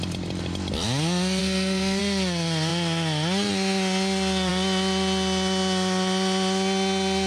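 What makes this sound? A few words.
chainsaw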